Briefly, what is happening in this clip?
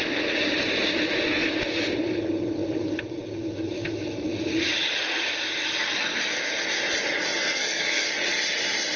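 Falcon 9 first stage's Merlin engine thrust during its droneship landing burn.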